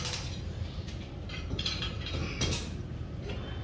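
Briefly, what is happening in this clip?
Irregular metal clinks and scrapes from the hardware used to hang a heavy punching bag as it is worked into place at the ceiling.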